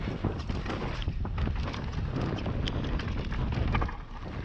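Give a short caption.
Mountain bike riding fast down a dirt forest trail: wind buffeting the on-board microphone over the rumble of the tyres, with frequent sharp clicks and rattles from the bike as it goes over bumps.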